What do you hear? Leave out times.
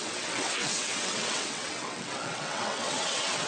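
Soft rustling and a few swishes as hands rub over a bare back during a massage and the bedding shifts.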